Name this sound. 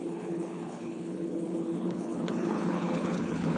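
engine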